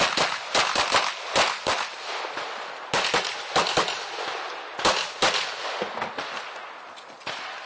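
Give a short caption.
Rapid strings of gunshots from shotgun, rifle and handgun in a 3-gun stage, with steel targets clanging and ringing after hits. The shots come in quick bursts.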